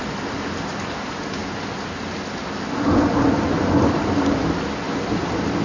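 Steady heavy rain, with a rumble of thunder that rises about halfway through, peaks, and rolls on more softly to the end.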